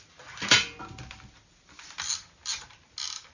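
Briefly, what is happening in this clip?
A plastic ironing ruler and fabric being handled on an ironing board while a fabric edge is folded over: scattered clicks and rustles.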